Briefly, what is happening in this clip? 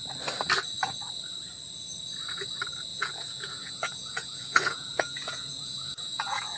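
Steady, high-pitched chorus of forest insects. Over it come scattered clicks, knocks and short rustles of people eating from plates.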